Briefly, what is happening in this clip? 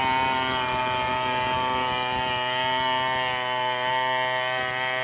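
Large two-stroke chainsaw running at high revs while ripping a log into planks.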